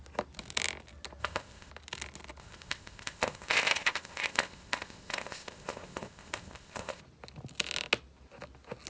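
A sleepy kitten's mouth smacking, close to the microphone: faint, irregular wet clicks with a few short breathy rustles.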